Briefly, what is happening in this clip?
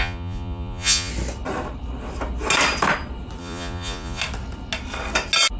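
Metal leg frame and caster wheels of a portable rolling desk clinking and knocking as the parts are handled and fitted together.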